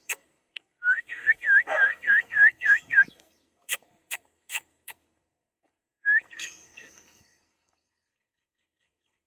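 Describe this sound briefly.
Playing puppies giving scattered short high-pitched yips, among them a quick run of about seven in a row, mixed with sharp clicks and knocks.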